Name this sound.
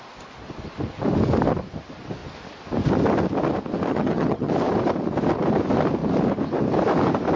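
wind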